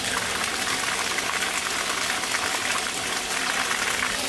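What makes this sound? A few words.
water pump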